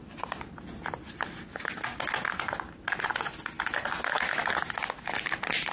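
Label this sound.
plastic wrapper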